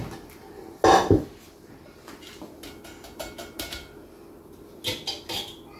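Kitchen utensils clattering: two sharp knocks about a second in, then scattered light clicks and taps, as a plastic mesh strainer is lifted off a glass pitcher and put into a steel pot.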